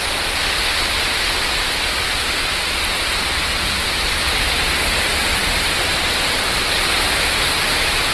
幸福沙灣, Hsinchu City - Seawater begins to boom
Seawater begins to boom, On the beach, Binaural recordings, Sony PCM D100+ Soundman OKM II